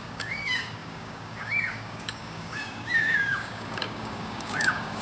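An animal's short whistle-like calls, each rising then falling in pitch, about five of them roughly a second apart, one near the middle longer and flatter. A few faint clicks come in between.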